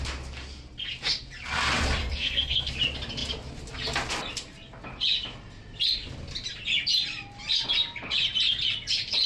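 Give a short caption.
Small cage birds flapping and fluttering their wings in an aviary, with a lot of high chirping chatter. The birds are stirred up by branches being set into their cage, and twigs brush and knock against the wire mesh.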